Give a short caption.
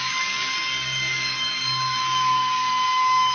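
Bar clamps and pine boards being handled and tightened, a run of scattered clicks and knocks.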